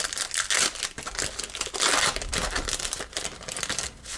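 Foil-lined paper wrapper of a trading-card pack crinkling as it is pulled and torn open by hand, in a run of crackles with the loudest bursts about a second in and about two seconds in.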